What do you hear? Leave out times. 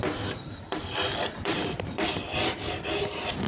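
Chalk writing on a blackboard: faint scratching strokes, broken by a few sharp taps as the chalk meets the board.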